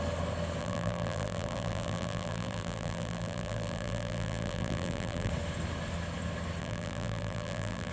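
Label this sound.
combine harvester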